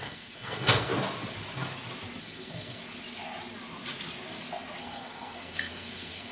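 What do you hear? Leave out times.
Dishes and cutlery being washed by hand in a kitchen sink, clinking and clattering against each other and the sink in several spells, over a steady background hiss.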